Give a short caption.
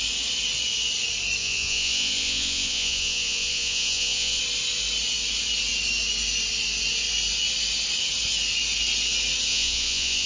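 Syma S110G mini RC helicopter in flight: the high whine of its small electric motors and the whir of its rotors, steady with a slightly wavering pitch as it manoeuvres.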